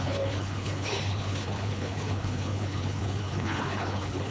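Wet mop swishing over a tiled floor, then pushed down into a plastic mop bucket's wringer near the end, over a steady low hum.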